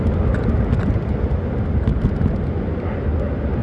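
Steady rumble of wind on the microphone of a moving bicycle, mixed with road noise, with scattered light clicks in the first half.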